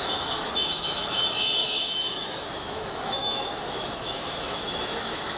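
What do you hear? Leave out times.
Commercial kitchen exhaust system running: a steady rushing roar, with a faint high squeak that comes and goes.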